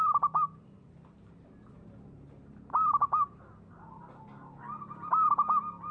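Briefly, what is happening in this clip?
Zebra dove (perkutut) cooing.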